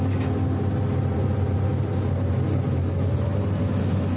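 Sany SY215C hydraulic excavator's diesel engine running steadily under working load, heard from inside the operator's cab as a constant low drone.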